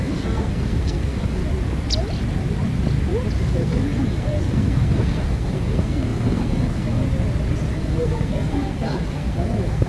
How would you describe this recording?
recorder in the rain, someone plays an accordion, the city, the country & me: september 4, 2010